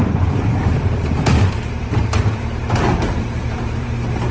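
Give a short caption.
Split-body rear-loader garbage truck's diesel engine running while its hydraulic cart tippers lift and dump wheeled bins, with many sharp bangs of plastic carts knocking against the metal tippers and hopper.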